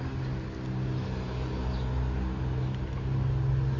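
A car engine idling steadily, a low even hum that swells slightly near the end.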